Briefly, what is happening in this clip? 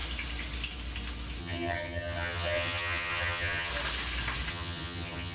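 Hot grease sizzling steadily in a frying pan as French fries deep-fry, a loud continuous hiss. Faint voices are heard under it.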